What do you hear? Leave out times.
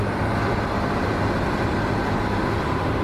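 Claas Lexion combine harvester running under load while harvesting grass seed: a steady diesel engine drone with threshing machinery.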